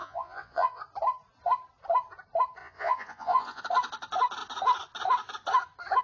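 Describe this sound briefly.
White-breasted waterhen (ruak-ruak) calling.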